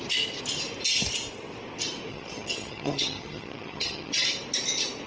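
Metal movable TV wall-mount bracket being handled and fitted onto the back of a TV: irregular sharp metallic clicks and clinks, about nine of them.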